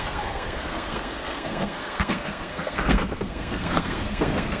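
Fast-flowing water rushing and splashing in a concrete irrigation ditch right at the microphone, with a couple of sharper knocks about two and three seconds in.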